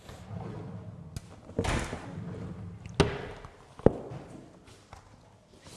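Handling noises: a rustle about one and a half seconds in, then two sharp knocks about a second apart.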